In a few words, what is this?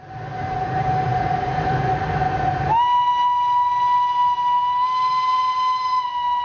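locomotive whistle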